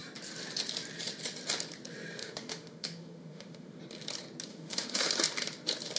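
Plastic cookie wrapper crinkling as it is handled, a quick run of crackles. It comes in two spells, and the louder one is near the end.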